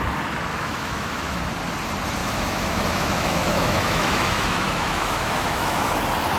Soundscapes > Urban
City bus engine and passenger transport vehicle. Low-frequency diesel engine rumble. Air-brake hiss during stopping, subtle vibrations from the chassis, tire noise rolling over asphalt. Occasional mechanical rattling and distant urban ambience such as traffic and wind. Recorded on iPhone 15 in Tampere. Recorded on iPhone 15 outdoors at a city bus stop on a busy urban street. Used for study project purposes.
bus, pubic, vehicle